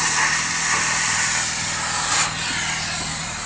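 Flame cutting torch hissing steadily as it cuts through the sheet-metal body of a Suzuki Carry. The hiss drops sharply about two and a half seconds in. A steady low engine hum runs underneath.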